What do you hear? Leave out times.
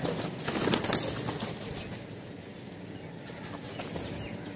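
House crows' wings flapping as they take off from the feeding bowls.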